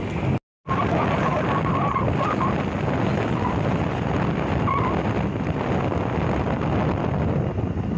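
A motorcycle running at riding speed, heard from the pillion seat, with wind rushing over the phone microphone. The sound cuts out completely for a moment about half a second in.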